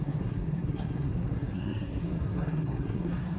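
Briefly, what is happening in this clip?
A vehicle's engine running steadily, with road noise and the surrounding traffic of a drive through city streets.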